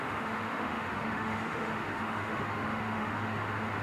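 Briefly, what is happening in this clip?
Soccer players calling out on the field over a steady outdoor noise with a low hum.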